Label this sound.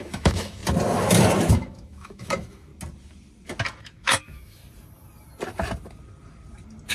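drawer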